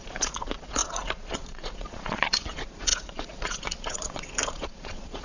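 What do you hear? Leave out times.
A person chewing and biting into shell-on shrimp in chili sauce, with a steady run of irregular crunches and wet clicks, picked up close by a lapel microphone.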